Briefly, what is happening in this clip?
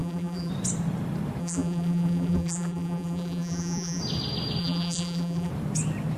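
Looped recording of birdsong: sharp high chirps and a buzzy trilled call.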